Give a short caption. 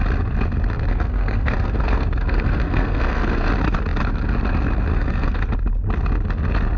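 Wheels of a homemade wooden skateboard rolling over concrete paving as it is dragged along by a rope, heard from a camera riding on the board: a loud, steady rumble.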